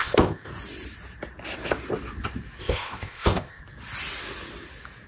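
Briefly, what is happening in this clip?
Thick, heavy photobook pages being turned and pressed flat by hand: soft paper rustles and light taps.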